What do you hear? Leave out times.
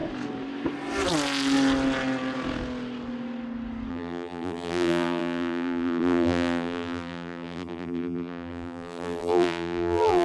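Historic racing cars passing at speed one after another, each engine note dropping sharply in pitch as it goes by. There are about five passes.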